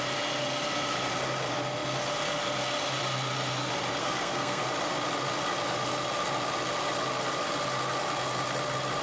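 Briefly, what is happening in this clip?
CNC wood lathe with two rotary axes and two router spindles milling two turned wooden balusters at once: a steady motor whine over the noise of the cutters chewing wood, with a low hum that swells and fades.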